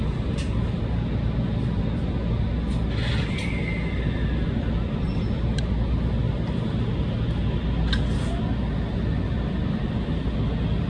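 Cab interior of a JR Central 313 series electric train rolling slowly: a steady low rumble with a few sharp clicks scattered through it and a brief falling squeal about three seconds in.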